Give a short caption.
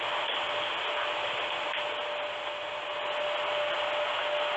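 Hiss-laden audio from a Ring doorbell camera's microphone at night.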